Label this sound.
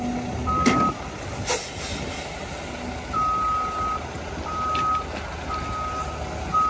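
backup alarm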